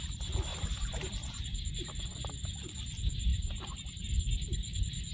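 Outdoor ambience: wind rumbling on the microphone, a steady high whine, and short animal calls repeating every half second or so, with a few soft knocks.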